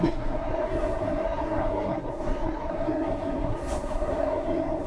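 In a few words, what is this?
train horn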